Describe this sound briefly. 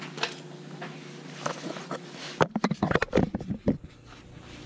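A steady low hum.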